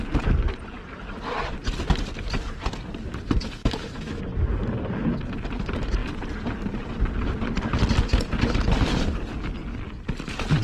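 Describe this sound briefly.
Mountain bike riding fast down a dirt and rock trail, heard from a camera on the rider: tyres rolling and crunching over dirt and stones, the bike knocking and rattling over bumps, with a heavy low rumble of wind on the microphone.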